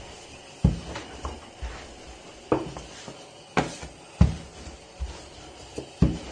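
Wooden rolling pin rolling out dough on a floured countertop, with a handful of irregular dull knocks as the pin and the dough are set down and turned.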